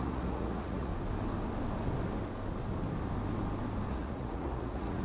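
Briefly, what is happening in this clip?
Yamaha Fazer 250's single-cylinder engine running steadily at highway cruising speed, under a loud, steady rush of wind on the rider's microphone.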